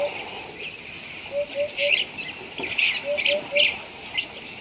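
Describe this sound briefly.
Birds calling in the bush.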